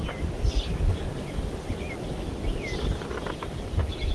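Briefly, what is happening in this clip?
Birds chirping and calling here and there.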